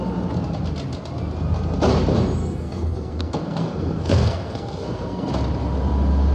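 Automated side-loader garbage truck running while its hydraulic arm lifts a trash cart, dumps it and lowers it again. Two sharp bangs come as the cart is emptied, about one and a half and four seconds in, and the engine grows louder near the end as the arm comes back down.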